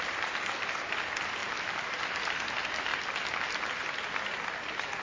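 Arena audience applauding steadily: dense clapping from many hands.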